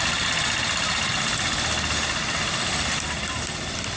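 Two-wheel hand tractor's single-cylinder diesel engine running steadily under load as it pulls a harrow through tilled soil, with a few sharp clicks near the end before the sound cuts off suddenly.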